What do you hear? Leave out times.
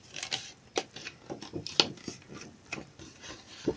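Sheet of patterned paper being folded along its score lines and handled: irregular soft rustling and crackling of the paper creasing, with small sharp taps scattered throughout.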